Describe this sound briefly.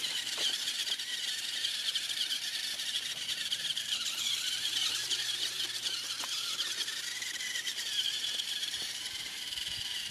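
Toy RC rock crawler truck's small electric motor and gearbox whining steadily as it drives, a high wavering whine that rises and dips as it works over bumps.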